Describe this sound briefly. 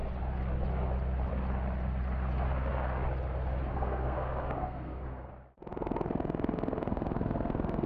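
AgustaWestland AW101 Merlin helicopter's three turbine engines and rotors running loud and steady as it hovers low.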